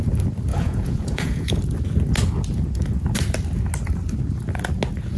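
Wood campfire crackling, with a few sharp pops of burning wood, the loudest about two seconds in, over a low steady rumble.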